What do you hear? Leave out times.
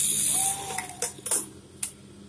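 Brother 814-2 industrial buttonhole sewing machine running its buttonhole cycles.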